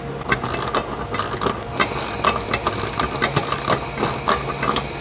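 Ratchet wrench clicking in short, irregular strokes, snugging nuts onto the bolts that clamp the rooftop tent's mounting sandwich plates to the roof-rack rails.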